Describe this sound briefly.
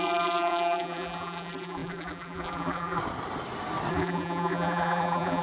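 Diesel semi truck running, with four blasts of a multi-tone air horn.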